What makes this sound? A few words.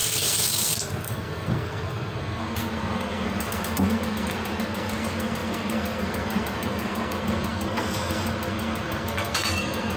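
water tap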